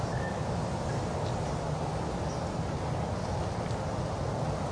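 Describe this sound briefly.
Steady low outdoor background rumble.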